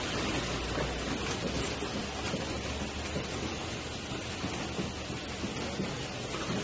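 Automatic packaging-line machinery running: a steady mechanical hum with a dense, irregular clatter of small clicks and knocks from the cartoning mechanisms and conveyors.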